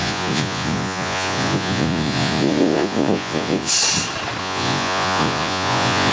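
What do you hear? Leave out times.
Engine of a small open-engined dump truck running, its note steady for long stretches and changing as the truck tips its bed to dump soil.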